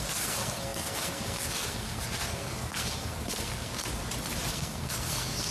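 Footsteps walking over snow-dusted grass and leaf mulch, soft, faint crunches about every half second.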